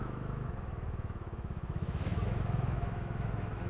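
Bajaj Dominar 250's single-cylinder engine running steadily as the motorcycle is ridden, with a brief rush of noise about two seconds in.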